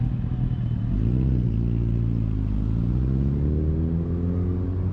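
City bus engine running as the bus approaches along the street, its note rising around a second in and again in a longer, steady climb through the second half as it pulls forward, over general traffic noise.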